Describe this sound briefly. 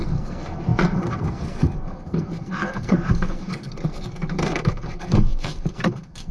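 Hand handling noise of a plastic fuel pump assembly and its wiring being manoeuvred inside a fuel tank's opening: irregular knocks, clicks and scraping of plastic.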